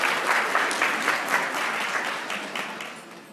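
A roomful of people applauding: dense clapping that fades away over the last couple of seconds, with a single short click near the end.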